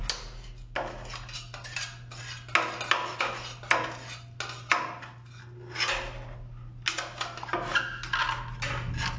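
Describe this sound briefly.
Metal scraper blade scraping and clicking in short, irregular strokes along a shower's corner joint and metal door frame, prying out old silicone sealant. A steady low hum runs underneath.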